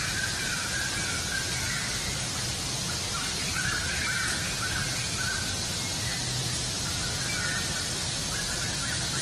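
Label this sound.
animal calls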